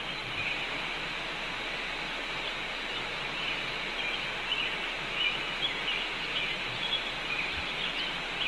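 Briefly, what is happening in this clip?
Red-tailed hawk nestlings peeping during a feeding: a rapid, continuous scatter of faint high chips over a steady background hiss.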